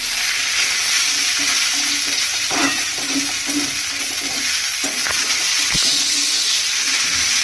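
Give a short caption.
Poha frying in a small kadai on a gas burner with a steady sizzle, while a metal spoon stirs and scrapes through the flattened rice. The spoon clicks sharply against the pan several times.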